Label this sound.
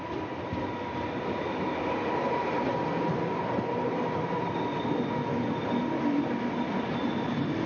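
passenger train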